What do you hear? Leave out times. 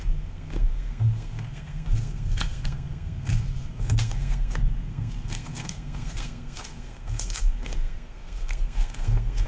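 Trading cards being slipped into thin plastic sleeves and handled, with small clicks and crinkles of plastic.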